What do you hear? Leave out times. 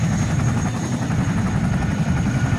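CH-47 Chinook tandem-rotor helicopters running on the ground.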